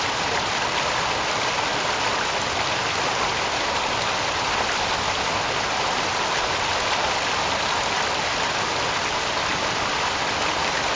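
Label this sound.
stream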